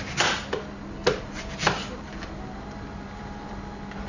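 Kitchen knife chopping a nectarine into small pieces on a plastic cutting board: about five sharp knife strikes in the first two seconds, then quieter, over a faint steady low hum.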